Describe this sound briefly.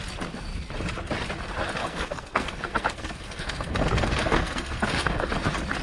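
Mountain bike descending a rough dirt trail, its tyres crunching over dry bamboo leaves, rocks and roots while the bike clatters and rattles with every bump.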